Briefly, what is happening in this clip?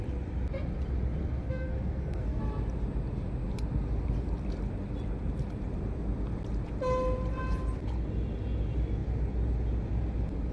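Steady low outdoor rumble.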